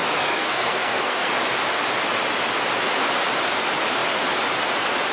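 Steady, even hiss of water, with one short high chirp a little over three and a half seconds in.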